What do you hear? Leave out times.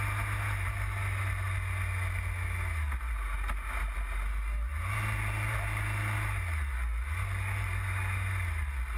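BMW sport motorcycle engine heard from an onboard camera over steady wind rush.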